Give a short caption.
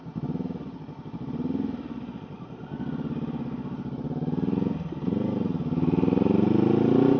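Honda CB500X's parallel-twin engine pulling away and accelerating up through the gears, its pitch rising and dropping back at each shift.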